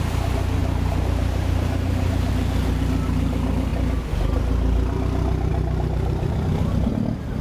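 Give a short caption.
Boat engines running on open water with waves slapping and churning, a motorboat passing close and a Venetian vaporetto water bus drawing in alongside.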